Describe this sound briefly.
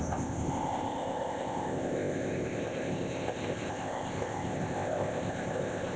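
Excavator's diesel engine running steadily with a deep hum and a few sharp knocks.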